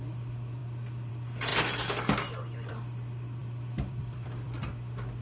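Kitchen handling noise over a steady low hum: a short burst of clattering, rustling noise about a second in, and a few single light knocks later.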